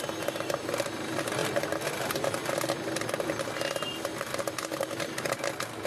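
Popcorn popping fast in a lidded metal pot, a dense crackle of many small pops, over a steady hum.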